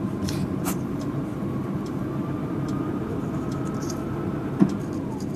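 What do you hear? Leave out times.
Workbench handling.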